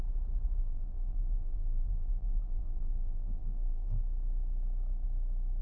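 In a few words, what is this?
car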